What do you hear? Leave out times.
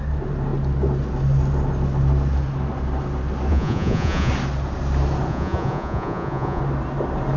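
Steady low hum heard from inside a moving cable car cabin as it travels along its cable, with a few light clicks and knocks from the cabin.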